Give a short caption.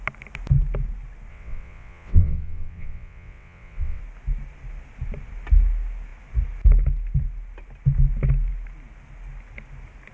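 Gusty wind buffeting the microphone in uneven low rumbles.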